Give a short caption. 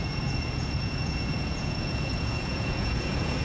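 Steady, high-pitched insect drone of cicadas, one unbroken whine with a fainter overtone above it, over a low rumble.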